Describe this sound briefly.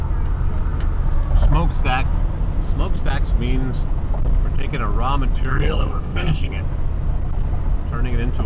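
Steady low road and engine rumble inside a car's cabin at highway speed.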